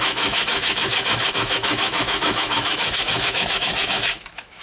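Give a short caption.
150-grit sandpaper rubbed by hand over the aluminum bell housing of a 1982 Royal Model 880 vacuum to take out deep scratches.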